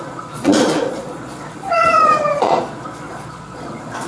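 A domestic cat meowing: a short call under a second in, then a longer meow about two seconds in that falls slightly in pitch, ending in a brief sharp click.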